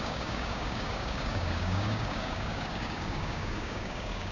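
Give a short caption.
Small rocky mountain stream rushing over stones in a low cascade.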